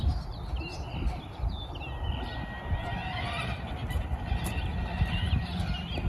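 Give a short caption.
Small birds chirping and calling over and over.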